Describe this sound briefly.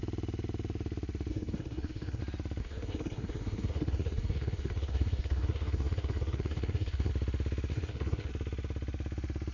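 Honda CB 300R's air-cooled single-cylinder engine idling through an aftermarket sport exhaust, just after starting.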